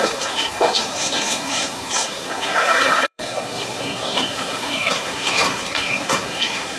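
Indian peafowl giving short, quiet clucks among higher chirps and ticks. The sound cuts out for an instant about three seconds in.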